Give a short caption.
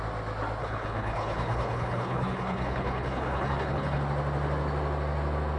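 Hammer striking a nail into a wooden fence post.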